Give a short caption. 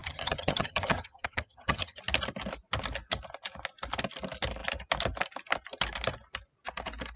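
Typing on a computer keyboard: a fast, continuous run of key clicks with a few brief pauses.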